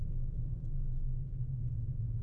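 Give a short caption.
Steady low rumble of a Toyota Tacoma pickup driving, heard from inside the cab: engine and road noise.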